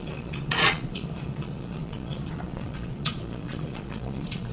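A spoon scraping across a tray of food, one louder scrape about a second in and a shorter one after three seconds, with a few light clicks between.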